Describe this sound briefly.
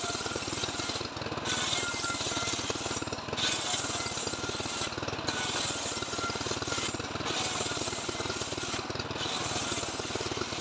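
Homemade circular saw bench cutting mahogany boards.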